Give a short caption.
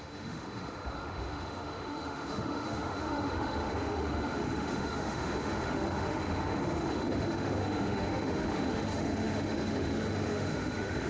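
Tram running at the stop beside the track.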